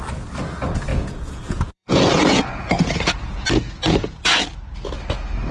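Steel bricklaying trowel on a mortar spot board: one loud scrape of about half a second, then a handful of sharp clinks and short scrapes about every half second as mortar is worked. Before that, a steady background rush of wind and site noise.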